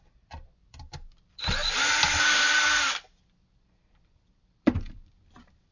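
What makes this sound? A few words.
cordless drill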